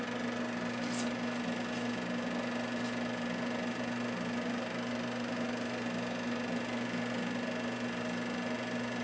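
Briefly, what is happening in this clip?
Movie projector running: a few clicks.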